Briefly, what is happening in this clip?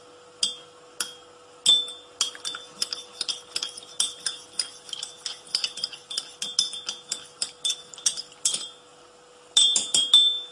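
Metal spoon clinking against the inside of a ceramic cup while stirring saffron into a little water.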